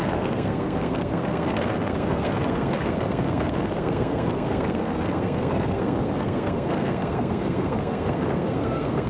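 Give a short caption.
Running noise of an EMU local train heard from on board: a steady rumble of the train on the track, with wind buffeting the microphone.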